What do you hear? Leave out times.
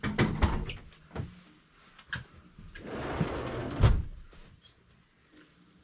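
Metal wire shelf unit knocking and clattering as it is handled and moved.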